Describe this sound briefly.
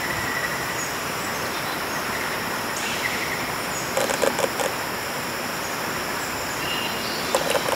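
Steady, high-pitched insect chorus, with short faint chirps now and then.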